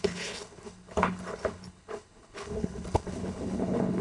Rolling Cylinder In Large Plastic Pipe v2
Bant, Pipe, Plastic, Roll, Rolling